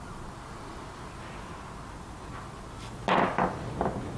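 A plastic lighter put down on a wooden workbench: one sharp knock a little over three seconds in, then two smaller knocks.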